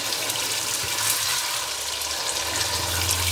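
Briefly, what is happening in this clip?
Chicken in spice masala sizzling in a pot while a wooden spoon stirs it: the bhuna stage, where the masala is fried down in its oil with a splash of water. A steady sizzle, with a couple of sharp knocks.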